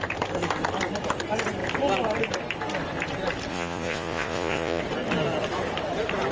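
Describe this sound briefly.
A crowd clapping, many irregular hand claps.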